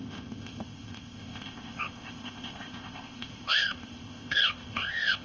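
One-week-old Maltese puppy whimpering: a small squeak about two seconds in, then three high, arching cries in quick succession near the end, the last one the longest.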